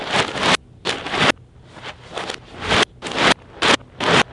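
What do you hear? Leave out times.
Plastic pet food and treat bags crinkling and rustling as they are handled and gathered up, in a run of irregular loud bursts.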